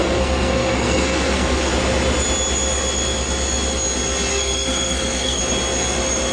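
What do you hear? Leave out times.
Table saw and dust collector running steadily while a cabinet panel is crosscut on a crosscut sled.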